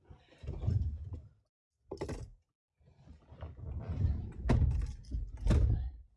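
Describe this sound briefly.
A passenger moving about in a pickup's cab: thumps, rustles and a few sharp clicks in several separate bursts, as a drink cup and a phone are handled.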